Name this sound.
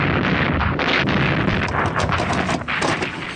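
gunfire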